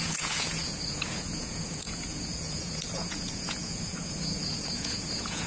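Night crickets chirring in a steady, high-pitched drone, with a sharp click about half a second in and a couple of fainter ticks later, as the fish is handled.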